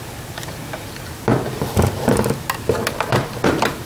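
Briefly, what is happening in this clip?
Irregular clicks, taps and knocks with bits of rubbing as hands handle a Polaroid Automatic 250 Land Camera's body and front cover.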